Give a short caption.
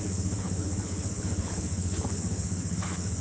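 Steady high-pitched insect drone, with a low steady hum beneath it and a few faint clicks scattered through.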